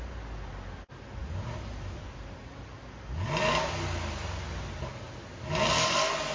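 2007 Volvo S80's 4.4-litre V8 heard from behind at the tailpipes, idling and blipped four times about two seconds apart. Each rev rises and falls back, and the middle two are the hardest. The car sits in a covered car park.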